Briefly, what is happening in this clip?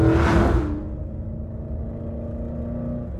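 Porsche Cayenne Turbo GT's 4.0-litre twin-turbo V8 accelerating hard, its pitch climbing in long rises that drop back at each upshift.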